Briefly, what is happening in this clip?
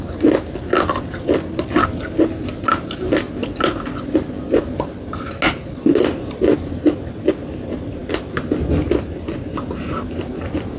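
Close-up biting and chewing of pieces of baked clay pot coated in clay paste.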